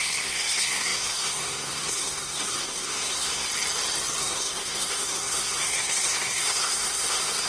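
Knife blade being sharpened against a sandpaper-covered wooden drum spun by an old hand drill: a steady, hissing abrasive scrape of steel on sandpaper. It stops abruptly near the end.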